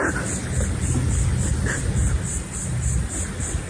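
Wind buffeting the microphone as a steady low rumble, after a short breathy laugh at the very start. Over it, a faint insect chirps in an even high pulse about three times a second.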